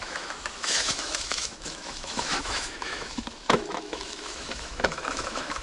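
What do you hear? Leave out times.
Rockrider XC 900 mountain bike riding a forest singletrack: tyres rolling over dirt with a steady crunching noise, broken by rattles and sharp knocks as the bike goes over bumps.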